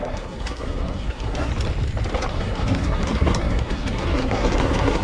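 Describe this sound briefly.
Wind rushing over the microphone and an electric mountain bike's tyres rolling over loose rock and gravel on a fast descent, with the bike rattling.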